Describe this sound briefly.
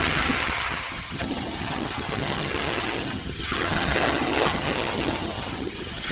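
Wind buffeting the microphone over choppy seawater.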